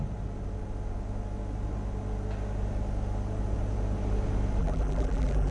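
A steady low hum with a hiss over it, growing slowly louder throughout.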